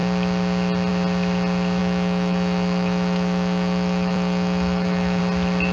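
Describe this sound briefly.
Steady electrical hum from the outdoor camera's audio.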